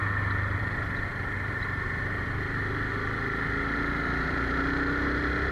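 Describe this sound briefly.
Motorcycle engine running on the move, under steady wind rush on the helmet camera's microphone.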